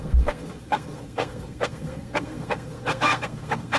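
Canon MG3520 inkjet printer printing a page: a regular rhythm of short strokes, about two to three a second, as it works down the sheet. There is a soft low bump just under half a second in.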